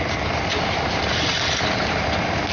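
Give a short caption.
Willys jeep engine running at low, steady revs as the jeep crawls up a steep dirt ledge, with a few faint ticks and two short rushes of hiss.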